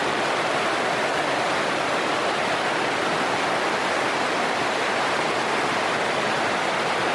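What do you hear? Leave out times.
Fast-flowing river water rushing steadily over rocks and a log jam.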